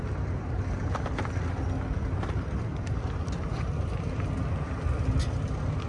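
Steady rush of wind on the microphone and bicycle tyres rolling on an asphalt path during a ride, with a few light scattered clicks and rattles.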